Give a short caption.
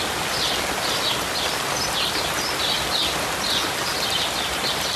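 Steady rain falling.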